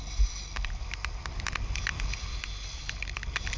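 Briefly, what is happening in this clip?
A boat's engine runs as a steady low rumble under a constant crackle of wind and churning sea spray, with many short sharp ticks scattered through it.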